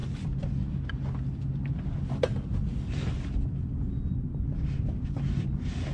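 Bags being set down and shifted on a loaded folding beach cart: light rustling and small knocks, with one sharp knock about two seconds in, over a steady low hum.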